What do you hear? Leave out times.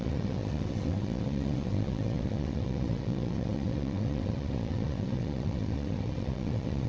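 Steady low rumble of a Trenitalia regional passenger train running along the line, heard from inside the carriage.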